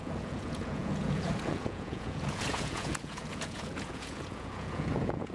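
Water splashing and sloshing against the boat hull as a hand-held fish is swished through the surface, with the splashes loudest about two seconds in. Wind buffets the microphone throughout, over a low steady drone.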